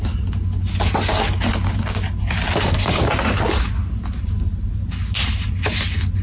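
Paper pages of a disc-bound planner being turned and pressed flat by hand: rustling and crinkling in several short bursts, with a light sharp tap about five seconds in.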